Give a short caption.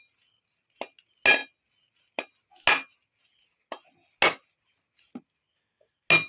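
A heavy knife striking a whole coconut, cracking it open.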